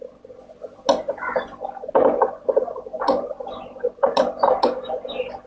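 Computer mouse clicking, about six sharp clicks spaced irregularly roughly a second apart, over a faint steady background hum.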